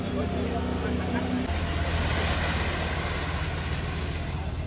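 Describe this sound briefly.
Construction machinery engines running steadily under workers' voices.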